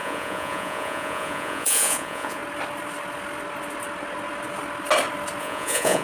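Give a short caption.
Kitchen work while making rotis: scattered clinks and knocks of utensils on the counter.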